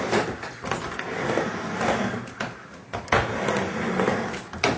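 Skateboard wheels rolling back and forth across a mini ramp, the rumble swelling and fading with each pass, with a few sharp knocks from the board striking the ramp.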